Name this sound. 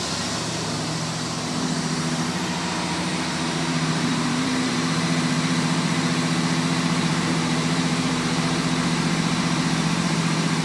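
subwoofer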